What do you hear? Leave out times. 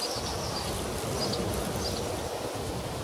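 Outdoor tree-canopy ambience: a steady low rumble with faint, short, high bird chirps scattered throughout.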